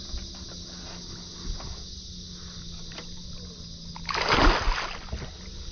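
A single loud splash of water about four seconds in, over a steady high insect buzz and a low steady hum, with a few small knocks.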